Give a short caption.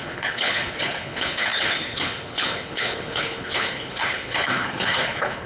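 Hydraulic transmission jack being pumped up.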